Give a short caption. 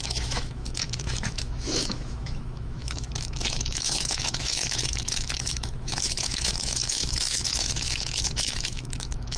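Trading-card pack wrapper being torn open and crinkled by hand.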